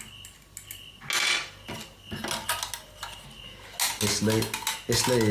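Metal parts of a TV antenna clinking and clattering as they are handled and fitted together, with one loud clatter about a second in and scattered lighter clicks after it. A short voice sound comes near the end.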